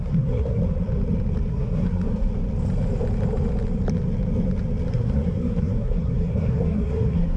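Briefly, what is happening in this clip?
A cyclocross bike rolling over rough off-road ground, with steady wind rumble on the microphone and many small rattles and clicks from the bike.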